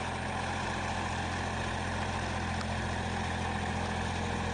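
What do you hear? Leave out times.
Carraro 3800 HST compact tractor's engine running steadily under load as it pulls a subsoiler through the soil.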